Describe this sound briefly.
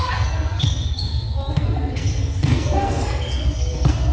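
Indoor volleyball play in an echoing gymnasium: a volleyball being struck by hands and bouncing off the wooden floor in sharp, scattered hits. Players shout and call out, over a steady low rumble.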